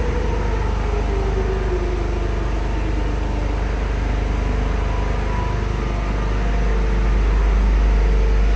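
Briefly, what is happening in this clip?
Richpeace industrial quilting and four-side sewing line running.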